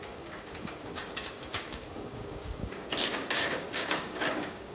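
Ratchet wrench clicking as the bolts holding the aluminum radiator to the radiator support are tightened. Faint quick clicks come first, then about five louder clicks in the second half.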